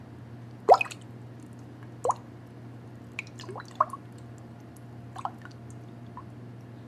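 A metal spoon stirring and dabbing in wet banana-and-egg batter in a glass bowl: scattered short wet plops and light clicks, the loudest about half a second in. A low, steady hum runs underneath.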